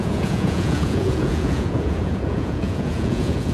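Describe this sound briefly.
Freight train cars rolling past close by, their steel wheels clattering over the rail joints with a steady rumble.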